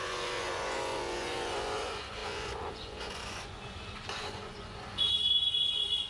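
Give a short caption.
Corded electric vibrating massager buzzing against an arm, over busy street traffic with vehicle horns.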